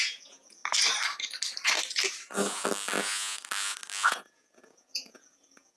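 Plastic water bottle being opened, with sharp crackles and clicks from the cap and bottle, then about a second and a half of sloshing and gulps as water is drunk from it.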